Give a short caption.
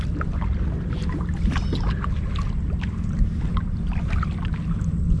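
Kayak paddling: the paddle blades dip and drip water in an irregular run of small splashes and drips over a steady low rumble.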